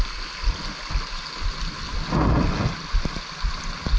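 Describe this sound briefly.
Small woodland stream running steadily.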